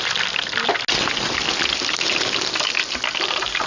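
Chicken wings deep-frying in a wok of hot oil: a steady, crackling sizzle of many small pops. It cuts out for an instant about a second in, then goes on slightly louder.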